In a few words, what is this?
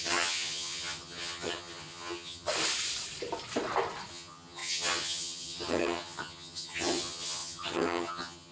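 water splashing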